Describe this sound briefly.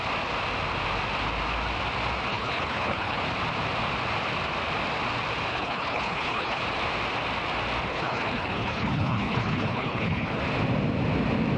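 Heavy rain and wind of a thunderstorm, a steady rushing hiss.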